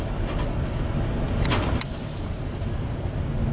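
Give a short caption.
Steady low road and engine rumble inside a moving car's cabin, with a few sudden drops in level.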